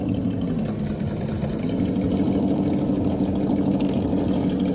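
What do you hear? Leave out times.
Electric motors and gearboxes of RC scale crawler trucks whining steadily as they crawl across a steep hillside, the pitch dropping and rising a few times with the throttle.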